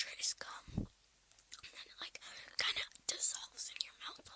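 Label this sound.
chewing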